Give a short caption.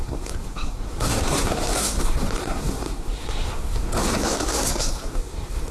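Handfuls of vermiculite sprinkled and brushed over a plastic seed-starting tray to cover the seeds.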